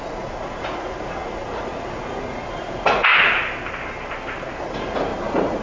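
A pool shot: a light tap, then a loud, sharp clack of pool balls colliding about two and a half seconds in that rings off briefly. A few fainter knocks follow near the end.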